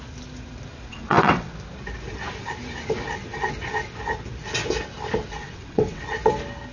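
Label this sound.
wooden spoon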